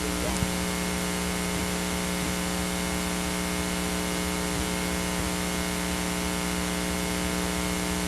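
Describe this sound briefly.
Steady electrical mains hum and hiss, a buzzing stack of many even tones that does not change.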